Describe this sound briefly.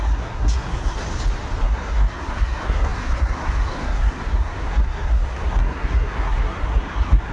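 Wind rushing over a head-mounted action camera's microphone as its wearer runs.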